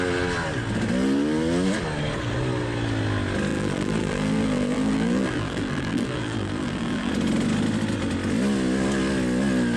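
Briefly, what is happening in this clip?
A 2019 Husqvarna TE 300i two-stroke dirt bike engine being ridden, revving up and dropping back again and again as the throttle is worked.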